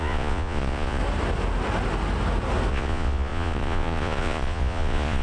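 Loud, steady drone of a light aircraft's engine and propeller with rushing air, heard from inside the cabin.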